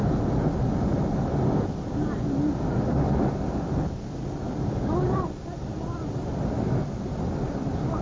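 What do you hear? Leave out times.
Road noise inside a vehicle driving on a dirt road: a continuous rumble of engine and tyres that swells and eases with the road.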